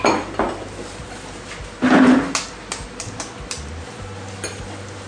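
A fork tapping an egg to crack its shell: a quick run of five sharp clicks about two and a half seconds in, with a few clinks of metal on glass bowls around it. About one and a half seconds in there is a louder short thud-like sound.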